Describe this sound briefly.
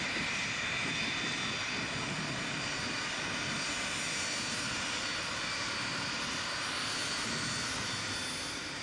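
Turbofan engines of a twin-engine business jet taxiing.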